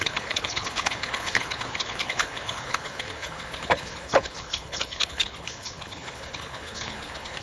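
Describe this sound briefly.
Mamod SL1 live-steam model locomotive running fast, its exhaust making a rapid, even chuffing.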